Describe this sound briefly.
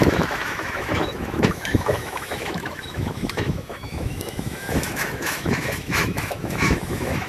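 Wind buffeting the microphone aboard a small boat at sea, with scattered short clicks and knocks.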